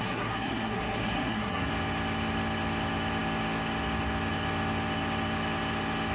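Steady machine hum, with a low drone under a set of fixed tones.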